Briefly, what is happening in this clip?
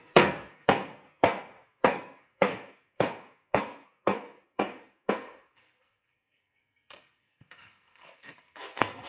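A metal bar knocking and scraping against a fiberglass shade and its mould as the panel is pried free.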